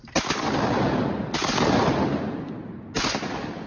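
Three shotgun shots, about a second to a second and a half apart, each followed by a long rolling echo.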